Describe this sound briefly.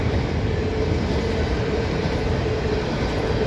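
Grain hopper cars of a freight train rolling past close by: a steady rumble of steel wheels on rail, with a constant tone running underneath.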